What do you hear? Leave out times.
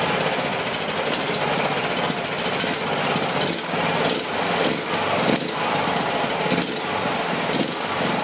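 Predator-type 420cc single-cylinder small engine running with no load on a new Hipa replacement carburetor.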